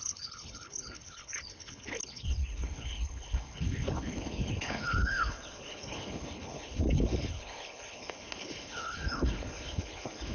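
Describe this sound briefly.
Outdoor ambience.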